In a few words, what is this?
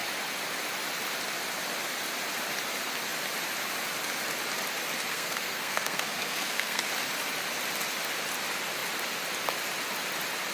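rain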